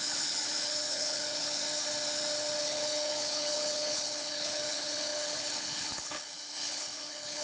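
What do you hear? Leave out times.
A CNC router spindle is running at high speed while its bit carves a wooden door panel. It makes a steady whine over the hiss of cutting, and one of its tones comes and goes as the bit moves through the wood.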